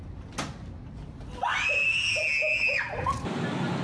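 A person's shrill, wavering scream lasting about a second and a half, preceded by a short click.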